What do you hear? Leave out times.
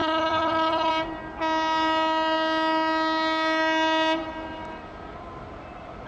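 Indian Railways electric locomotive horns sounding in long, loud blasts with short breaks.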